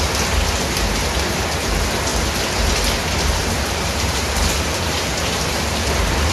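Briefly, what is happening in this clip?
Steady rain falling on a clay-tile roof and leafy shrubs, a dense, even patter of drops, with a low, uneven rumble underneath.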